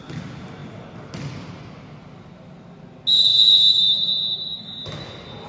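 Referee's whistle blown in one loud, steady blast about three seconds in, lasting a second or two. A few thuds of a volleyball being struck come before it and one just after, ringing in a large gym.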